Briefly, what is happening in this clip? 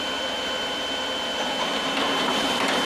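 Brother MFC-7840W multifunction printer making a copy. A few clicks and a short beep come first.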